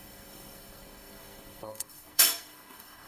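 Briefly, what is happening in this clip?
A few sharp clinks and knocks of hard parts being handled and set down.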